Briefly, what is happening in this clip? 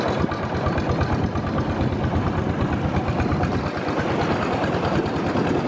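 Engine of a motorised wooden longboat running steadily under way, a loud, even, rapid firing beat.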